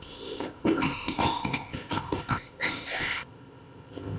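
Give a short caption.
Two young girls making silly vocal noises: quick cat-like hisses, squeals and breathy bursts mixed with clicks.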